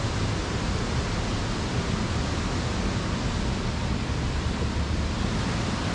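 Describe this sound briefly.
Steady rushing of water from a cave stream.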